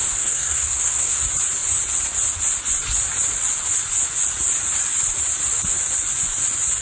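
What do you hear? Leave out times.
A steady, high-pitched, fast-pulsing chirr like crickets. Low thuds of footsteps on a dirt trail run underneath.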